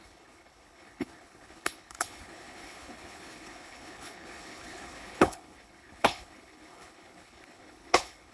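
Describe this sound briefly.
Hatchet chopping into a fallen branch on the ground, with about a dozen sharp strikes.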